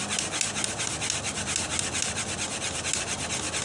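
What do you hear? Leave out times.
Bamboo fire saw scraping rapidly back and forth across a bamboo fireboard, a steady hard friction scrape.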